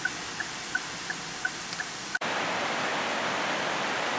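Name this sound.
bird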